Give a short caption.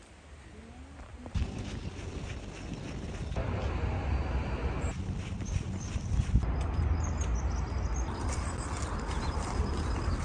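Outdoor ambience from a string of short shots cut together: low wind rumble on the microphone with faint rustling and small clicks, changing abruptly at each cut.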